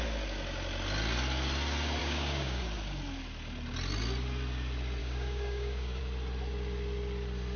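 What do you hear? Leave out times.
New Holland LS160 skid steer's diesel engine running.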